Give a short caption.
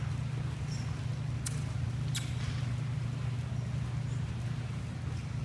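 Soft hoofbeats of an Arabian gelding jogging on arena sand, with a few faint clicks, over a steady low hum.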